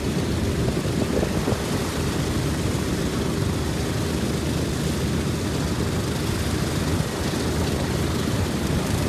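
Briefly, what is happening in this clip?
A B-17's Wright R-1820 Cyclone nine-cylinder radial engines idling on the ground with a steady, even drone and propeller thrum.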